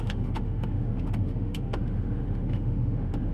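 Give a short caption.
Scattered small plastic clicks and taps as the replacement sunglass-holder button for a Porsche Cayenne's overhead console is handled and fitted against its clip, over a steady low rumble inside the car cabin.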